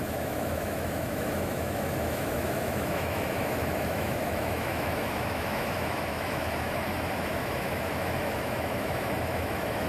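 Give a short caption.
Steady, loud cabin noise of a tanker aircraft in flight, heard inside the rear boom operator's station: jet engine drone mixed with rushing airflow.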